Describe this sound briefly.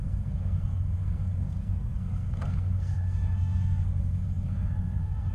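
Steady low rumble of open-air noise on a small action camera's microphone on a drifting kayak at sea.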